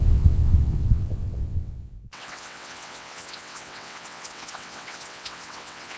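A Siamese cat's low throbbing purr for about two and a half seconds, then an abrupt cut to faint rain pattering on window glass, with scattered drops ticking.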